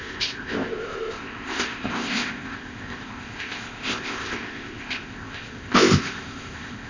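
Light clicks and small knocks of parts being handled and fitted by hand onto a CNC plasma cutter's torch carriage, with one louder knock a little over five and a half seconds in.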